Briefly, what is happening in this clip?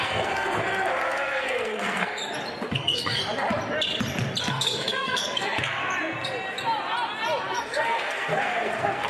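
Basketball being dribbled on a gym's hardwood court, with players and coaches calling out in the echoing gym.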